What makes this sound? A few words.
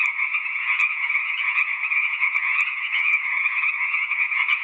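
frog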